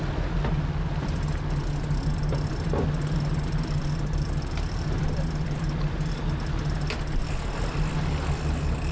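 A sportfishing boat's engines drone steadily at trolling speed, with wind and water noise over them.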